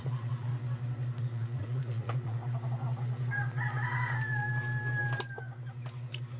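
A rooster crowing once, about three seconds in: one long call that holds its pitch and sags slightly at the end. A steady low hum runs underneath.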